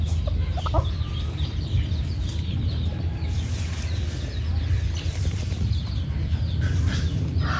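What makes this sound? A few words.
rooster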